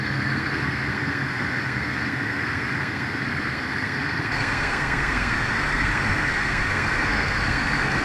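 Steady outdoor background noise from a nest-cam microphone: an even rushing sound with a low hum underneath, starting after about half a second of dead silence.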